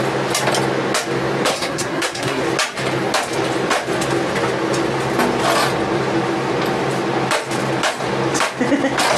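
Repeated sharp whacks of a wooden stick striking a black plastic kitchen-mixer housing on a concrete floor, irregular at about one or two a second, pausing midway and coming quicker near the end, over a steady low hum.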